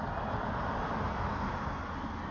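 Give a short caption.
A car passing along the street.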